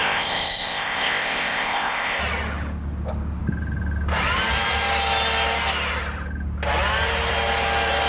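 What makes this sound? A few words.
chainsaw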